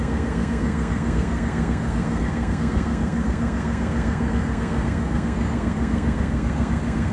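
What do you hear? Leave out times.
RGE-20 diesel-electric locomotive idling close by: a loud, steady, heavy diesel rumble.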